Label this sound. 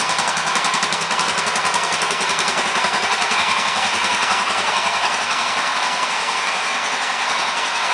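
motorcycle engine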